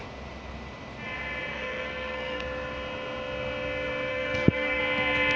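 Locomotive horn sounding a long steady multi-tone chord, starting about half a second in and growing louder, over the running rumble of a passenger train at speed. Two sharp knocks come near the end.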